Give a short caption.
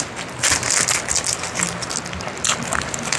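Close-miked crackling and crunching of crispy breaded fried chicken being torn and bitten into.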